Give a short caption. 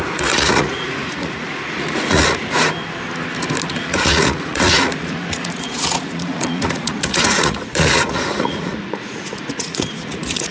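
Irregular clattering knocks and scraping of a fiberglass inspection camera rod being handled and pushed through a plastic dryer vent hood, played at double speed.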